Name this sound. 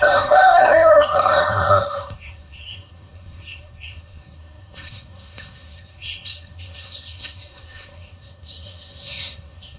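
rooster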